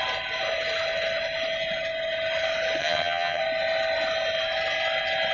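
Helicopter cabin noise in flight: a steady high-pitched whine of several tones over a constant rushing hiss.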